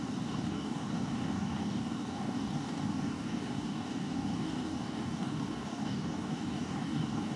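Chefman glass electric kettle heating water, giving a steady rumble as the water comes up to the boil.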